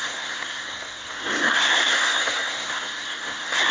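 Swishing rustle of a leafy bamboo culm being dragged through grass, swelling twice.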